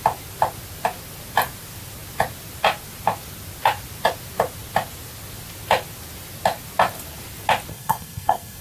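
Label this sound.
clicks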